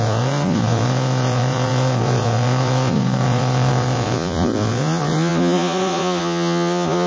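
Stihl two-stroke chainsaw running at high throttle while cutting into a tree trunk. Its engine note sags and recovers under load about half a second in and again around the middle, then runs at a higher pitch near the end.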